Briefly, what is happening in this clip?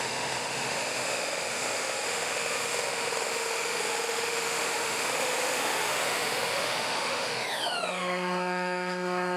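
Farm tractor diesel engines running at full load as they pull a weight-transfer sled, with the engine note shifting in pitch several times.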